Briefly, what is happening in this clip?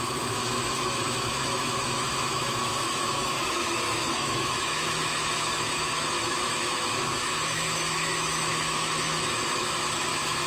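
Oster countertop blender motor running steadily, blending frozen pineapple chunks and oranges with juice in a glass jar.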